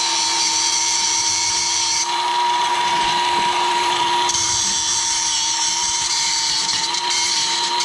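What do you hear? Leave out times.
Angle grinder running at full speed, its disc grinding the welded joint of a steel exhaust pipe.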